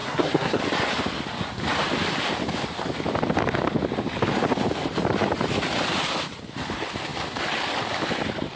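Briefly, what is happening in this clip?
Wind rushing over a skier's phone microphone, mixed with the hiss of skis running on groomed snow, a loud steady noise that dips briefly a few times.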